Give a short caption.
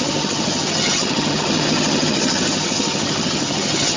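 Sawmill bandsaw running with a steady hum while its blade rips through a wooden block. The higher cutting noise comes and goes several times as the wood is pushed through the blade.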